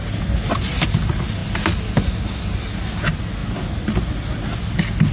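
Scattered plastic clicks and knocks from a Hyundai Xcent's glove box as its side stops are pressed in and the box is let down, the sharpest about one and a half seconds in and again near the end. A low steady rumble underlies them.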